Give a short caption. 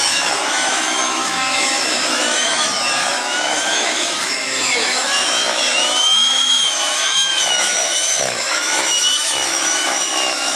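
Several radio-controlled model helicopters in flight, including nitro-engined ones: a high-pitched whine of engines and rotors whose pitch keeps rising and falling as they manoeuvre.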